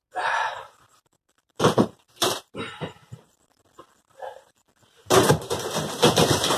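Rotten OSB subfloor being pried up and torn away by hand. A couple of sharp cracks come early, then a longer stretch of crunching and tearing starts about five seconds in.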